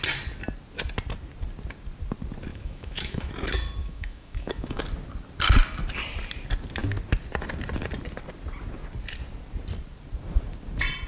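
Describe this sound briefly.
Handling noise of a Jelly Comb wireless mouse being taken apart by hand: irregular small clicks, taps and scrapes of the plastic shell, screwdriver and circuit board, with a few louder knocks.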